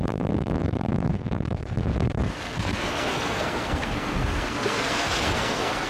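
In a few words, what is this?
wind and waves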